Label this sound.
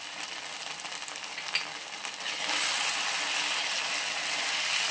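frying food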